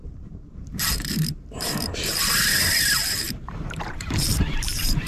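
Fishing reel working against a hooked fish being fought up from about 25 m down, a mechanical ratcheting whir in several bursts, the longest lasting about a second and a half.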